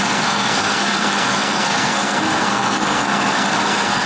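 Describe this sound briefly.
Handheld gas torch flame burning with a steady hiss as it melts scrap lead in a steel crucible.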